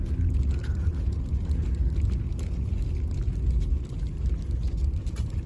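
Steady low rumble of wind and handling noise on a handheld camera microphone carried while walking, with faint light ticks scattered through it.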